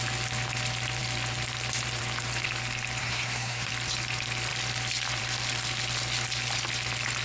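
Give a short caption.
Minced meat sizzling in oil in a frying pan.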